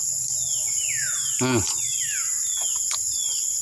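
A steady, high-pitched chorus of crickets or other insects, with a bird giving a run of short, falling whistled notes, about one every half second. A man's murmured 'hmm' comes a little before halfway.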